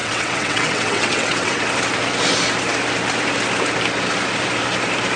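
Aquarium air stone bubbling steadily in a bucket of water, with a faint steady hum underneath.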